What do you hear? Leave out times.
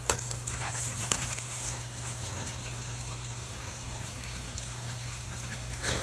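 A dog moving about and making small sounds while playing in a grassy yard, with a few brief sharp clicks.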